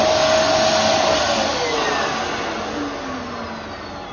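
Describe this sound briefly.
Dyson vacuum cleaner started after a few knocks.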